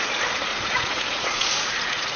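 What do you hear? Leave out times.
Highland cow urinating, the stream splashing onto muddy ground and fading as it tapers off.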